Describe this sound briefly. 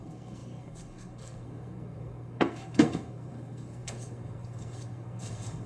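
Wall oven door opened.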